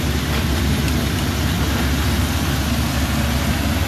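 Cassava pieces deep-frying in hot oil: a steady sizzle over a constant low hum, with a few faint ticks.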